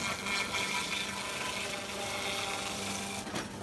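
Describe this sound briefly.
Electric log-rounding machine shaving the bark off a pole as it is fed past the spinning cutter head: a steady motor hum under loud scraping and shaving.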